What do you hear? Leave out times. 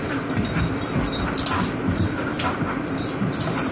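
A Border Collie and a puppy play-fighting: irregular scuffling and bumping on couch upholstery, with brief whimpers now and then.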